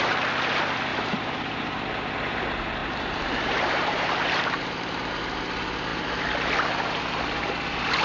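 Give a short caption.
Dive boat's engine running steadily underway.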